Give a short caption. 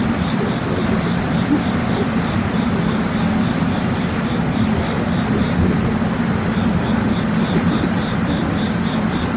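Insects calling in grass.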